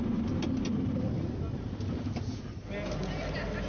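Renault Trucks T 460 diesel engine being switched off with the key: its steady idle hum fades away over about two seconds. Just before the end it gives way abruptly to a different steady outdoor background.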